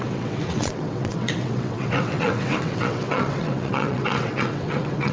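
Bernese mountain dog panting, a quick run of breaths at about three a second, over a low steady hum. A single sharp click comes about a second in.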